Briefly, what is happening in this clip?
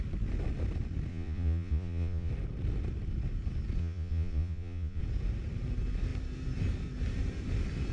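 Race snowmobile engine running hard at speed on lake ice, heard on board under a heavy low rush. The engine pitch climbs again a few times.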